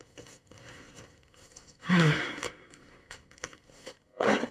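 Clear plastic packaging rustling and crinkling as a wallet is unwrapped, with a loud, sharp crinkle or rip of the plastic near the end. About two seconds in, a short vocal sigh or hum falls in pitch.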